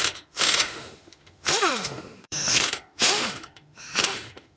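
Pneumatic air ratchet run in about six short bursts of whirring spin, backing out the 17 mm caliper bracket bolts; one burst slides in pitch as the tool spins up and down.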